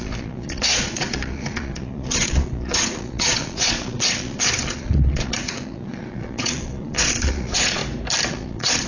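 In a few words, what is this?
ratchet driver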